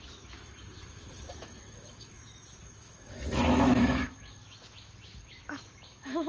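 Outdoor ambience with faint, rapidly repeated bird chirps. About three and a half seconds in there is a brief, louder rustling noise, and near the end a wavering, voice-like call begins.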